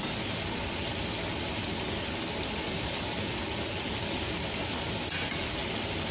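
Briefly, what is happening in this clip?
A steady hiss.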